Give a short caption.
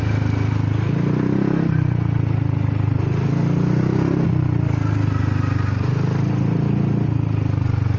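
Honda Forza 300 scooter's single-cylinder engine running through a broken exhaust, with a duck-like note. It rises and falls in pitch a few times as the throttle is opened and closed at low speed.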